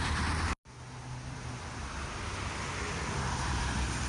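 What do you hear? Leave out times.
Road traffic on a multi-lane road.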